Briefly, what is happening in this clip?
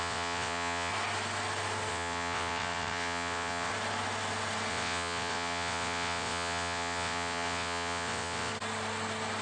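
Log truck's diesel engine running with a steady low drone over a broad rumble of road noise.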